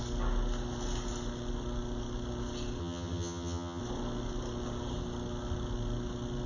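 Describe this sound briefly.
Steady electrical mains hum with faint room noise.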